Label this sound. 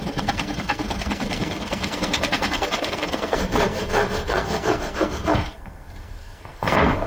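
hand saw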